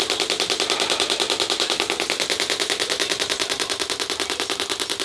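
Radial shockwave therapy applicator firing a rapid, steady train of sharp clicking pulses, about ten a second, against the thigh during treatment.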